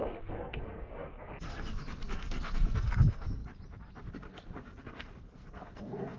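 Dog panting rapidly close to the microphone, with low rumbling from movement against the harness-mounted camera; louder for the first three seconds or so, then quieter.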